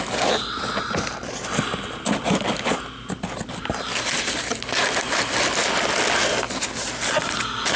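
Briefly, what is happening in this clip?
Cardboard boxes and plastic-wrapped packaging being handled and shifted about: irregular rustling, crinkling and light knocks.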